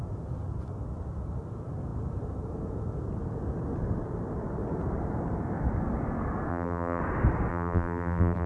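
Aircraft engine noise, a rushing sound with no clear tone that builds steadily and is loudest near the end.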